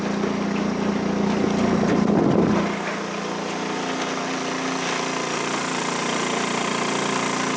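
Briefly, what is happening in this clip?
Honda four-stroke outboard motor running steadily with an even-pitched hum as the boat moves off.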